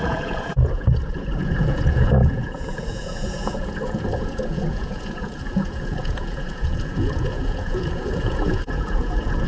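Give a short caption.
Muffled underwater sound through a camera's waterproof housing: a scuba diver's breathing, with a short hiss of inhalation and surges of rumbling exhaled bubbles, and a few sharp knocks.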